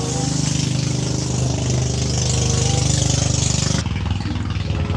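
Motorcycle engine running steadily at idle, with a hiss over it that cuts off about four seconds in.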